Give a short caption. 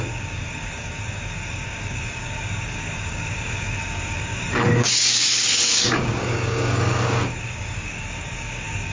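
Spray gun of a Spraymation automatic test panel machine making painting strokes.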